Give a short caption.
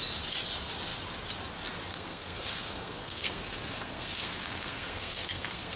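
Cherry leaves rustling and crackling as hands strip them from bunches of freshly picked cherries, with several sharp snaps and crinkles scattered through.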